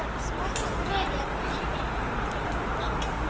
Zarasai, Lithuania, amusement park
Sennheiser Ambeo Smart headset recording in amusement park